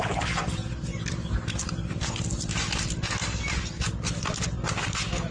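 Freshly caught fish flopping on a jute sack on the bank: a run of irregular faint slaps, crackles and rustles, several a second, the loudest about three seconds in.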